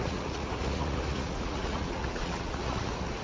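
Sea surf washing steadily, with wind rumbling on the microphone.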